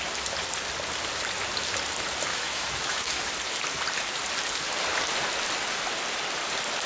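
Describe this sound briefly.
Steady rain falling on standing water and a corrugated metal roof, with many sharp, separate drop hits over an even hiss.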